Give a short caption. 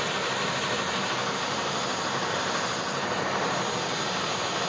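Model gas turbine in a scale GT3 locomotive running steadily: an even, jet-like rush with a faint whine.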